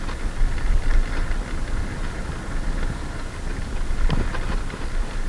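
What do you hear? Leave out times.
Wind rumbling on the microphone over the crunch and rattle of a mountain bike's tyres rolling fast down a gravel track, with a few short knocks from bumps.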